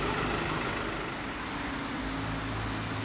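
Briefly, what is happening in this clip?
Alexander Dennis Enviro 200 single-deck buses running and pulling through busy street traffic, engine note changing as they move off and pass, over a steady road-traffic noise.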